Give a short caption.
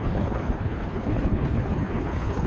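Steady rush of wind over a vehicle-mounted camera's microphone, mixed with road noise, as the vehicle travels at road speed.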